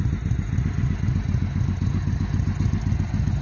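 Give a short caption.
2016 Indian Chief Classic's Thunder Stroke 111 V-twin idling steadily through an aftermarket Freedom exhaust, an even, low-pitched pulsing.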